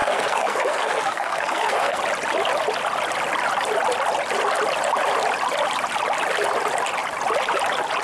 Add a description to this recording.
spring stream downhill ancient Voruta mound